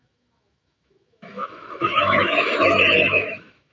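A loud burst of rough, noisy sound coming over a video-call microphone, with a low buzz underneath. It starts about one and a half seconds in and stops after about two and a half seconds.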